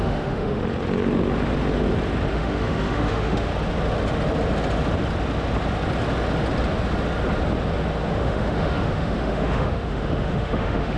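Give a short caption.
Road and engine noise from a car driving in city traffic, steady and loud.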